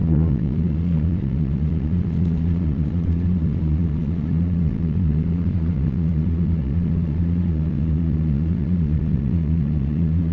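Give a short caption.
Airbus A350-900 cabin noise during the climb after takeoff: the steady low roar of its Rolls-Royce Trent XWB engines and the airflow, with a constant hum underneath, heard from a seat inside the cabin.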